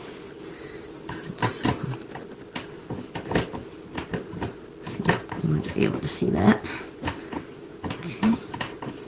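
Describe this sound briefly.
A hand screwdriver turning a screw into a particleboard bookcase panel: scattered, irregular small clicks and knocks from the tool and the panel being handled.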